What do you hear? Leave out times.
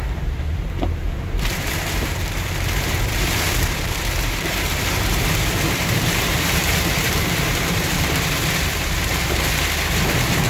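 Heavy rain drumming on a moving minivan's windshield and body, heard from inside the cabin, over a steady low rumble of the van on the wet road.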